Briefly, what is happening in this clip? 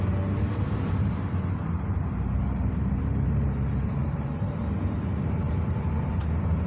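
Cabin noise inside a GAZelle Next minibus on the move: the low hum of its Evotech 2755A engine with tyre and road noise.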